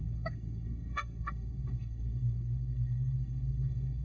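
Steady low hum of a car driving, heard inside the cabin. A few short sharp sounds come about a second in.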